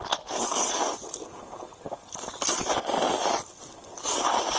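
A person slurping mouthfuls of sauced instant noodles off chopsticks: three long, loud slurps, each about a second long.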